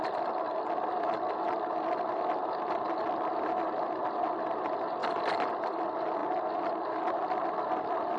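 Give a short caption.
Muffled riding noise of a bicycle rolling over a paved street, picked up through an action camera's sealed waterproof housing on the handlebars.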